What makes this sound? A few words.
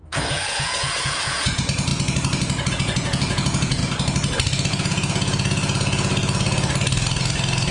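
tractor engine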